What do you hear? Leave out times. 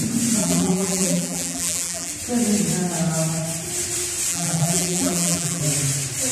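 Stiff brooms brushing dust off plastered walls and a ceiling, a run of quick, rhythmic swishing strokes.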